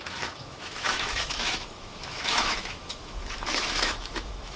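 Aluminium foil crinkling in several bursts as it is peeled open by hand.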